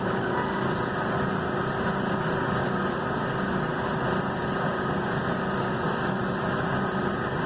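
Laser engraving machine running as it raster-etches a picture into a granite tile: a steady, even mechanical drone.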